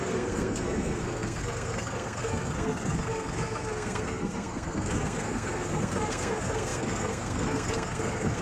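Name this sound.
tractor engine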